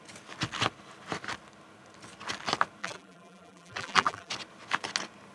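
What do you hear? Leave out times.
Plastic fork stirring and scraping through instant noodles in a paper cup: clusters of short scrapes and clicks.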